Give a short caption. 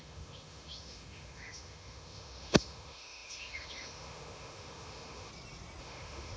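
Eicher 557 tractor-mounted Dasmesh 912 combine harvester running steadily while unloading grain into a trolley.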